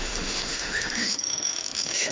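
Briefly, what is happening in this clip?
Shimano Sephia spinning reel being cranked during a retrieve, ticking softly.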